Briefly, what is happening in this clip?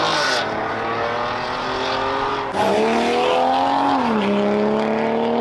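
Sports cars accelerating hard past one after another, their engines revving up in long rising sweeps, with a sudden drop in pitch at an upshift. A red Porsche 911 pulls away first and a Mercedes-AMG C63 coupe later.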